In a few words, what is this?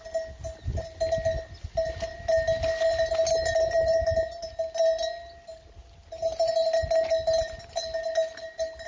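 livestock bell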